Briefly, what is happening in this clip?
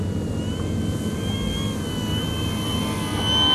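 Whine of the E-Flite P-51D Mustang's electric motor and propeller in flight, steady in pitch.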